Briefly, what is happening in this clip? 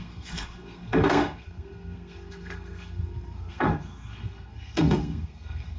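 Scattered knocks and clunks of wood being handled while framing.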